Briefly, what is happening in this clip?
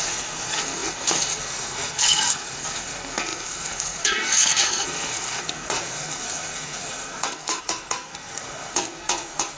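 Steel ladle stirring and scraping a masala of onions and tomatoes frying in oil in a steel pot, over a steady sizzle.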